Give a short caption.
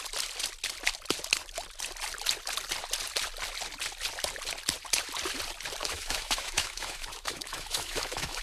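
Water splashing and sloshing in a quick, uneven run of small splashes and trickles.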